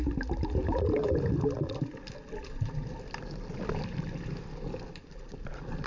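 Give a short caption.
Water gurgling and sloshing while snorkelling.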